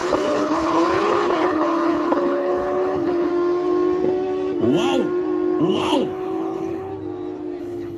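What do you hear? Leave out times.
Two sport motorcycles revving at a drag strip start line, engines blipping up and down.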